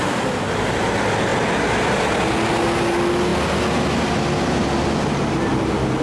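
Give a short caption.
Heavy diesel frack and sand trucks passing slowly in a close convoy.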